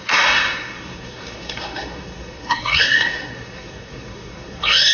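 A sharp clack just after the start as a bowl is set down on the glass tabletop, then a baby monkey's high, upward-gliding squeaky calls: a few about three seconds in and a louder quick series near the end.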